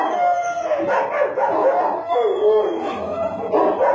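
Dog howling, a series of drawn-out cries that bend up and down in pitch.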